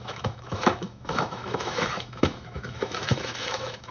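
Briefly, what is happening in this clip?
Packaging of a retail mega box of trading cards being torn open and handled: irregular tearing, crinkling and rustling, with a few sharper crackles.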